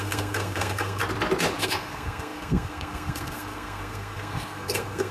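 Scattered clicks and light metallic taps of a screwdriver and small screws against a steel computer case as an SSD is fastened in, with a dull thump about two and a half seconds in, over a steady low hum.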